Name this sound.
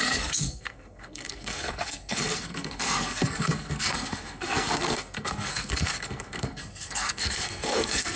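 packaging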